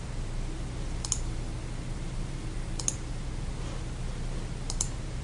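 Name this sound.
computer mouse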